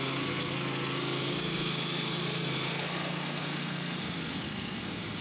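Logosol portable bandsaw mill running under power as the saw head travels the length of a log, a steady engine note over the noise of the blade. About three seconds in, the note shifts slightly as the saw head clears the end of the log.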